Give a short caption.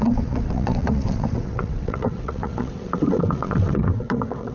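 Irregular clicks and knocks of a Gatlin rotating rod holder and the fishing rods in it being turned by hand on a kayak, over a steady low rumble.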